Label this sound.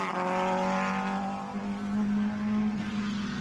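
race car engine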